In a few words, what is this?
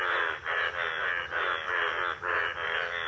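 frog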